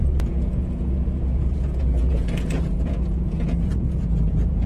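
Toyota Lite Ace van's engine working hard to push through deep sand, a loud steady low drone with a few sharp knocks from the body.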